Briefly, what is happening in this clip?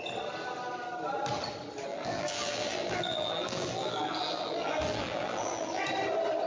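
Basketballs bouncing on an indoor court, scattered single thumps, under the voices of people talking and calling out, echoing in a large gym hall.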